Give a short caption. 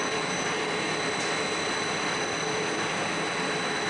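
Milltronics Partner 1 CNC vertical milling machine running under power: a steady whirring noise with steady high whines.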